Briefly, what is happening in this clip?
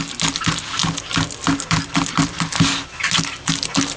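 A metal fork mashing avocados in a plastic tub.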